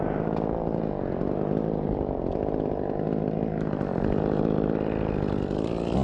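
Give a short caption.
Chainsaw idling.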